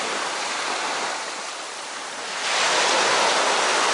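Small waves washing up on a sandy beach: a steady hiss of surf that eases off and then swells again about two and a half seconds in.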